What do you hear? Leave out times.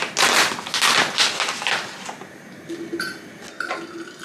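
Water poured from a kettle into a thermal pot to brew tea, the pouring tone rising slowly as the pot fills.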